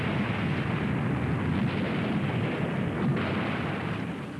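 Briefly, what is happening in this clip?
Glacier ice front calving.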